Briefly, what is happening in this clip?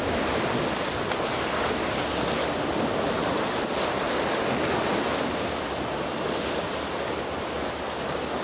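Rough sea surf and wind: a steady rushing wash of breaking waves, with wind buffeting the microphone.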